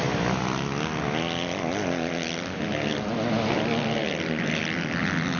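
Several motocross bike engines revving on the track, their pitch rising and falling as the riders open and close the throttle.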